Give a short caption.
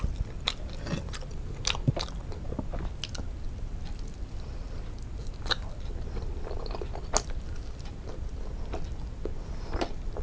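A person chewing and biting food, with frequent sharp crunches at irregular intervals, while eating rice and fish curry by hand.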